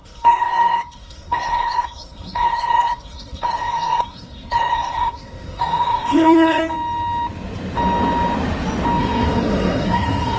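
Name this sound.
level crossing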